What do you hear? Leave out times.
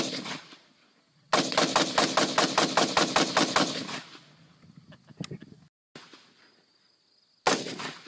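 AR-15 rifle shots: one shot.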